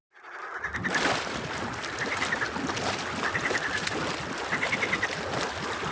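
A couple of sharp clicks at the very start, then after a brief gap a frog pond: frogs croaking in short bursts about once a second over a steady wash of water.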